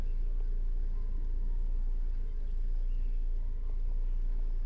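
Steady low rumble of a car moving slowly in traffic, heard from inside the cabin: engine and road noise.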